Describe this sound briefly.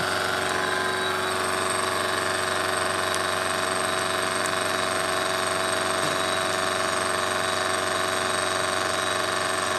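Milling machine spindle running while a milling cutter cuts along the edge of a metal plate held in a vise.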